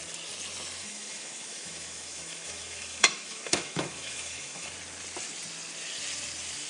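Red chilli-ketchup sauce sizzling in a non-stick wok on a gas hob as it is stirred with a silicone spatula. Three sharp knocks about halfway through, louder than the sizzle, with a lighter one a little later.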